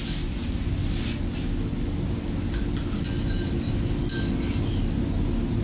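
A metal spoon stirring tea in a ceramic mug: soft scraping strokes near the start and about a second in, then several light ringing clinks of the spoon against the mug between about three and four and a half seconds in. A steady low hum runs underneath.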